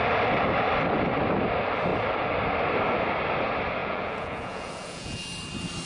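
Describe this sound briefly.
Embraer E135 regional jet's twin rear-mounted turbofan engines on the landing roll, a loud, steady rush of jet noise.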